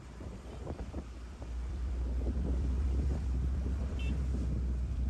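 Jeep's engine and tyres running on a wet road, heard from inside the vehicle as a steady low rumble with wind on the microphone; it gets louder about two seconds in. A few knocks in the first second come as it goes over the broken, potholed tarmac, and a short high beep sounds about four seconds in.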